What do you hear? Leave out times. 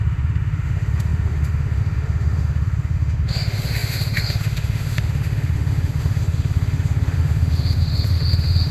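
Honeybees buzzing faintly over a steady low rumble.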